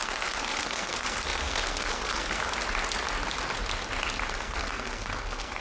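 Audience applauding: a dense patter of many hands clapping that sets in at once and eases off a little toward the end.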